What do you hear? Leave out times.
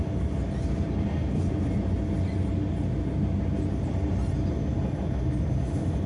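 MTR M-Train electric metro train running at speed, heard from inside a passenger car.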